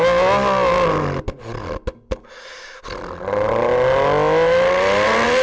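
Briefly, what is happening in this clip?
A man's vocal imitation of a big-turbo MK4 Toyota Supra, voiced through the cardboard tube of a paper towel roll.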